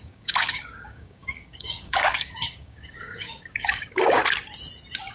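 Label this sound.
water splash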